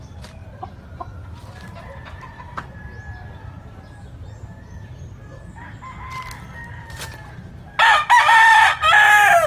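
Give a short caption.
Game roosters crowing in turn.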